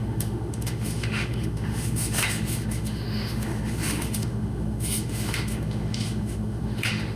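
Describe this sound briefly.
Chef's knife slicing a green bell pepper on a plastic cutting mat: soft scattered cuts, with a few short clicks of the blade meeting the mat.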